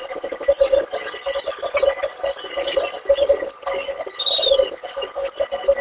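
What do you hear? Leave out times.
Close-up eating sounds: chicken-foot soup broth slurped from a metal spoon, with wet, irregular smacking and chewing sounds.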